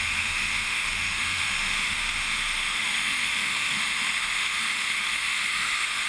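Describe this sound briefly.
Corvette Z06 at speed on a race track: a steady, loud rush of wind and road noise with the V8 engine underneath, its pitch faintly rising a few times as it pulls out of corners.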